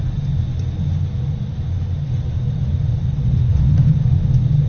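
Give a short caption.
Steady low rumble inside a moving Intercity passenger coach, its wheels running on the rails at speed, with a few faint ticks.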